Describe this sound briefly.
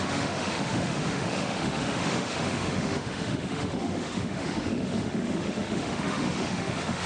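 Motor launch's engine running at a steady drone, with wind buffeting the microphone and water rushing past the hull.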